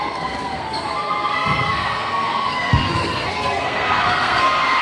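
Sneakers squeaking on a hardwood gym floor over players' voices in a large echoing gym, with two low thumps about two and three seconds in.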